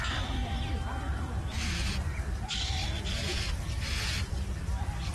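Several short, harsh bird calls over a steady low rumble.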